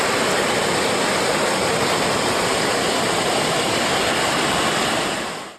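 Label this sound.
stream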